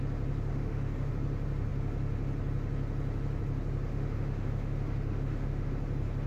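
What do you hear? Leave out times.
Steady, unchanging low mechanical hum of a running appliance motor or fan, with a strong low drone and a even hiss above it.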